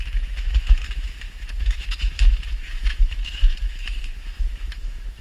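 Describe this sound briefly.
Skis sliding and scraping over packed snow and ice as a dog pulls the skier, with scattered clicks and wind rumbling on the camera microphone.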